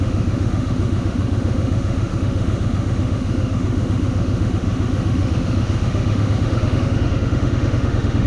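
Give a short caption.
Kawasaki VN2000's big V-twin engine running steadily as the motorcycle is ridden, with an even, pulsing low exhaust note.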